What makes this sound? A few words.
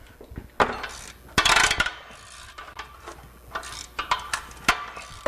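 ratchet wrench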